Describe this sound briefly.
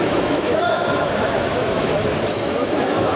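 Futsal game in an echoing sports hall: the ball being kicked and bouncing on the court, sneakers squeaking briefly on the floor again and again, and players calling out.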